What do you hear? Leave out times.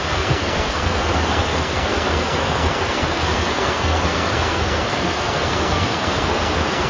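Glacier-fed Kennicott River rushing: a loud, steady wash of water noise with a deep rumble underneath.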